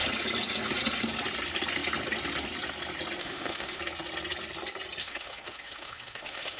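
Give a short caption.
Water pouring and draining out of a stack of plastic mesh baskets of wet wool locks as they are lifted out of a tub of rinse water, splashing steadily into the tub below.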